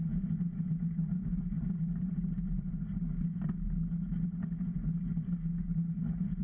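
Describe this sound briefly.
Super DN iceboat's steel runners sliding fast over lake ice, the wooden hull carrying it as a loud, steady low drone with a rushing hiss above it.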